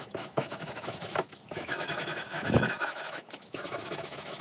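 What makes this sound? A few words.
wire brush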